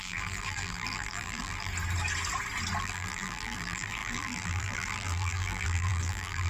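Water trickling steadily through a balcony hydroponic tomato tower, with a low hum that swells and fades several times.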